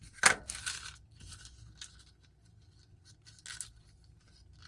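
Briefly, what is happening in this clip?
Plastic outer bag and padded paper mailer being cut with a small folding knife and torn open by hand.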